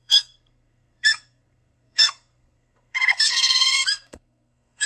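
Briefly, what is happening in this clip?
Otter calling.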